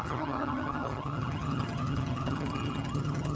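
Police car siren sounding in fast, evenly repeating rising-and-falling whoops, about three a second. From about a second in, a low engine rumble runs underneath.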